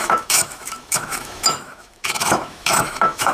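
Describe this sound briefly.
Dried meringue being broken apart on crinkling paper, a dense stretch of crunching and paper rustling.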